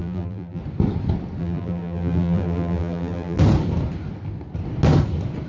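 Aerial firework shells bursting: a loud bang at the start, a lighter one about a second in, then two more loud bangs about three and a half and five seconds in, each echoing briefly.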